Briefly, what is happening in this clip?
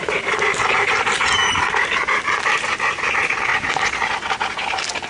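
Young brindle bullmastiff panting steadily in quick rhythmic breaths.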